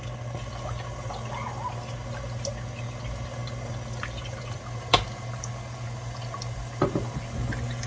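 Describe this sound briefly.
KitchenAid stand mixer motor running steadily, driving the fruit and vegetable strainer attachment, with wet squishing and dripping as soaked tomatoes are pressed through and juice runs into the bowl.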